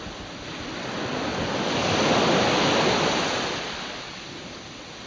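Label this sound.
noise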